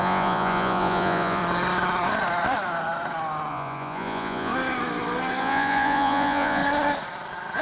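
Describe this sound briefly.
Small nitro glow engine of a radio-controlled monster truck running hard, its pitch rising and falling as the throttle is blipped and released.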